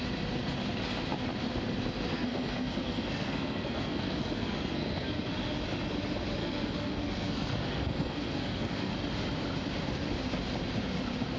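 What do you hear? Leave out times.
Canadian Pacific freight train rolling at speed, heard from aboard a car: a steady loud rumble and rattle of steel wheels on rail, with a faint thin whine running over it.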